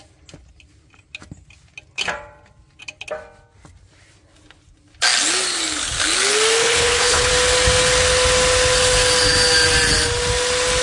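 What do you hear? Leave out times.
Scattered light clicks and knocks.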